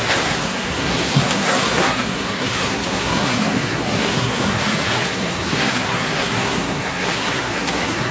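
Gulf of Mexico surf washing onto a sandy beach as a steady wash of noise, with some wind on the microphone.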